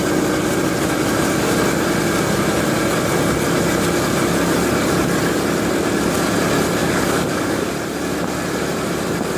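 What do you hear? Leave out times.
Small motor scooter engine running steadily while riding, pulling up a curving uphill road.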